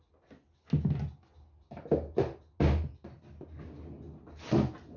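Plastic food containers knocking and thudding on a kitchen countertop as they are picked up and set down, about five sharp knocks with quiet gaps between.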